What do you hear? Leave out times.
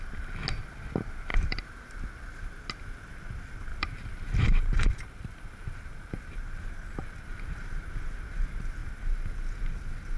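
Bicycle riding over paving stones and kerbs.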